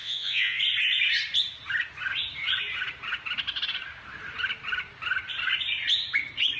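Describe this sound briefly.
Caged red-whiskered bulbuls singing: a busy, near-continuous run of quick chirping, warbling phrases with only brief gaps.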